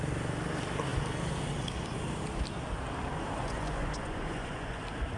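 Steady street background noise: a low rumble and hiss of traffic and air, with a few faint clicks.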